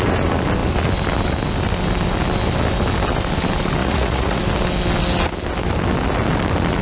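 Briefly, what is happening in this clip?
A vehicle's engine running steadily at low speed, with wind on the microphone.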